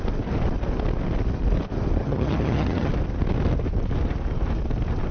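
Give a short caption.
Wind rushing over the helmet-mounted microphone mixed with the Honda H'ness CB350's single-cylinder engine and exhaust, running steadily at road speed.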